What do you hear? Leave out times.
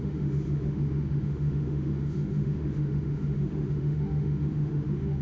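Cabin noise of a Boeing 787-9 taxiing: a steady low hum and rumble from its Rolls-Royce Trent 1000 engines at taxi power, heard from inside the cabin.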